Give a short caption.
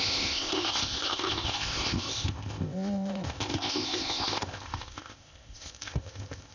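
Cordless drill driving an ice auger, boring a hole through lake ice.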